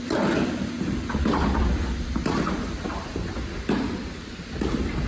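Tennis ball being struck by rackets and bouncing on a hard court during a doubles rally: a string of sharp pocks about once a second, the first the loudest, each ringing on in the echo of a large indoor hall.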